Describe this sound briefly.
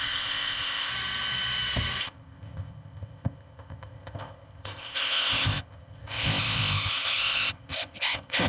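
DeWalt 20V cordless drill/driver driving screws through a metal flashing strip into the wall.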